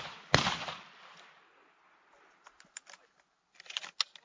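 Two shotgun shots about half a second apart, the second one louder, each trailing off in an echo over about a second. A few light clicks and knocks follow around three to four seconds in.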